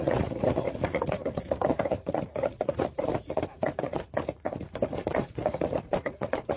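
Wooden pestle pounding in a large mortar, mashing sugar cane, wormwood and sour tamarind into elephant food: a steady run of dull thuds, a few strokes a second.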